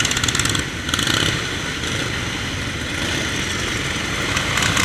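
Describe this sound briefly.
Several antique motorcycle engines running and idling together, with a bike riding off.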